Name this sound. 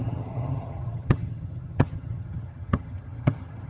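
impacts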